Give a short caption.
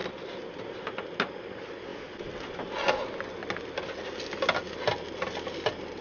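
Propane burner of a Jetboil camp stove running with a steady low rush under a frying pan, while a spatula scrapes and taps the pan as a pancake is turned.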